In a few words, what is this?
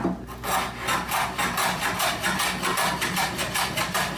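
hand plane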